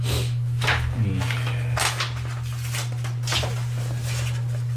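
Pages of a large paperback book being turned and pressed flat by hand: a handful of short papery rustles, about five in all, over a steady low hum.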